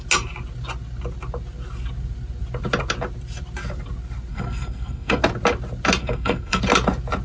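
A screwdriver unscrewing a small slotted metal nut from a clock's back plate: a sharp click at the start, then irregular light clicks and scrapes that grow thicker over the last four seconds.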